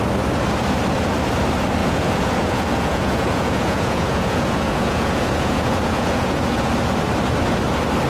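Loud steady rushing noise that does not change.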